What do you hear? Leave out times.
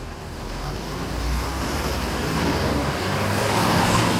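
A large intercity coach's diesel engine rumbles slowly by close at hand.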